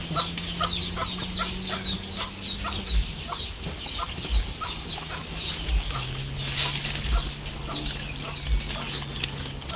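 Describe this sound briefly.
Chickens clucking.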